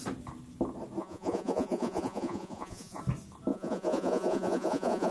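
Pencil shading on paper: fast back-and-forth strokes scratching across the sheet as a cast shadow is filled in, growing louder about two-thirds of the way through.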